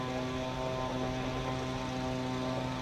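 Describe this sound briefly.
An engine on the permanent-way crew's track machinery, worked while they replace a sleeper.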